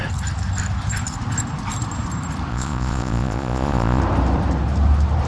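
Two dogs playing on grass, with faint dog whimpers over a low rumble that grows louder near the end.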